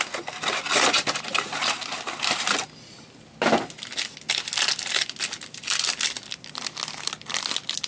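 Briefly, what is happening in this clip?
Trading card box and pack wrappers being torn open and crinkled by hand, in irregular bouts of tearing and rustling with short pauses, as the cards are taken out and handled.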